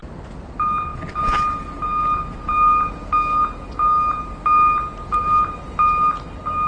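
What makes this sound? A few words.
reversing beeper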